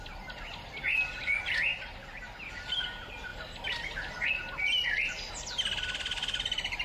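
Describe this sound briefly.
Many wild birds chirping and calling at once, with a few louder trilled phrases.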